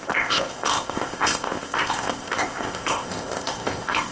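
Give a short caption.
A person biting and chewing pizza crust dipped in sauce: a dense, irregular run of short mouth clicks and chewing noises.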